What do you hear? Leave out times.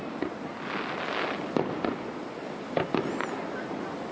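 Aerial fireworks shells bursting at a display.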